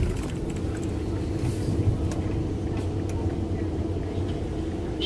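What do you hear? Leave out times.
Engine and road noise heard from inside a large moving vehicle: a steady low rumble with a constant engine hum.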